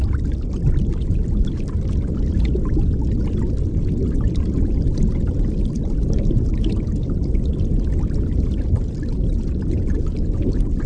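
Steady, low rushing water-like noise with faint scattered crackles.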